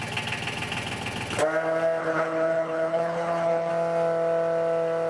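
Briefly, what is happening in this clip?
A fire engine's water pump unit running, with a steady engine noise.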